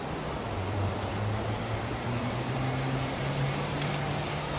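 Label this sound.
RC helicopter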